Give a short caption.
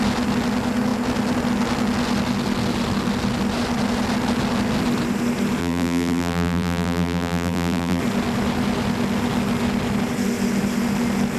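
DJI Flamewheel 450 quadcopter's brushless motors and propellers running in flight, heard close up from a camera on the airframe: a steady hum at a couple of fixed pitches over a rush of wind and propeller wash.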